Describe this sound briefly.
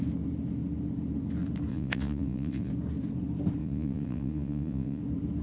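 Steady low background hum, with a few faint light clicks and scuffs over it.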